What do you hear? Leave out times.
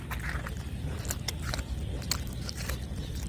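Two people chewing and biting boiled pig's head meat with their mouths, a run of irregular short smacks and clicks of eating.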